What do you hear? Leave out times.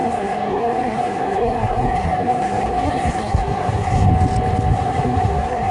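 Electric wood lathe running steadily with a constant motor whine, the wooden workpiece spinning in the chuck.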